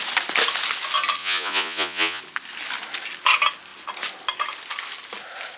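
Footsteps crunching and scuffing over litter and dry bramble stems on concrete, with rustling vines and light clinks of debris, in a string of irregular sharp crackles.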